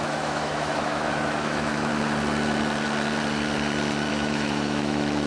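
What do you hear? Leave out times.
An engine idling steadily, with an even low hum that holds one pitch.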